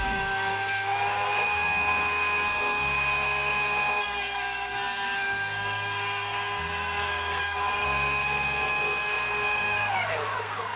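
Ryobi RAP1500G thickness planer running with a steady high motor whine while boards are fed through its cutterhead, with noisier stretches as the wood is cut. About ten seconds in it is switched off and the whine falls away as the motor winds down.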